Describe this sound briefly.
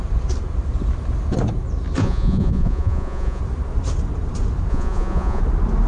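Mercedes Sprinter van's cab door being unlatched and swung open: a handful of clicks and knocks.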